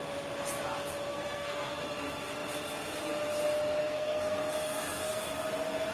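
Electric tram running on its rails, heard from on board: steady rolling noise with a motor whine that rises slowly in pitch as the tram gathers speed.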